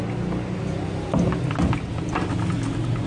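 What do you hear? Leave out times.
A plastic basin tipped out over a small fish pond.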